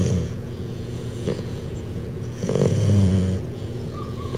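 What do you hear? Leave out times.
12-week-old American Bulldog puppy snoring in his sleep.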